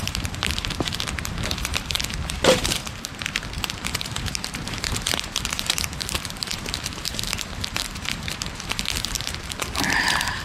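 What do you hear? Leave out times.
Wood campfire crackling.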